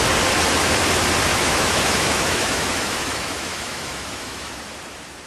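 A steady hiss of rushing water that fades out over the last few seconds.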